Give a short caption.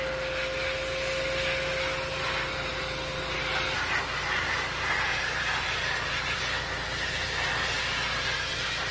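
A steady hum with a few sharp clicks of a dog nail clipper cutting.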